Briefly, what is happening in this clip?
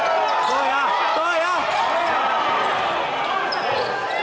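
A basketball being dribbled and bounced on a wooden gym floor during live play, with repeated knocks, shoes squeaking and voices calling across the hall.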